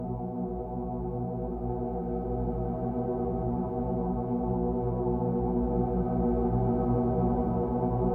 Soundscapes > Other
Dark Tense Ambient Soundscape
A dark and tense ambient soundscape featuring eerie textures and mystical tones. Perfect for thrillers, fantasy scenes, and mysterious cinematic moments.
ambient, atmosphere, background, cinematic, dark, dramatic, eerie, fantasy, film, game, haunting, horror, moody, mysterious, mystical, soundscape, supernatural, suspense, tense, thriller